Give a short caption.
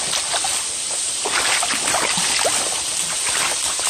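Feet wading and splashing through a shallow, rocky stream over the steady rush of flowing water.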